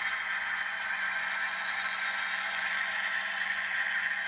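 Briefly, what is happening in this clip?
HO-scale model train running on the layout track: a steady clatter and rattle of wheels on rail, with the Intermountain ES44AC's onboard sound decoder playing diesel engine sound through its small speaker.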